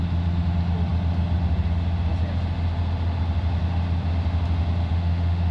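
Heavy diesel engine of a log-carrying crane truck running steadily with a low, rapid pulse as the truck moves a large log.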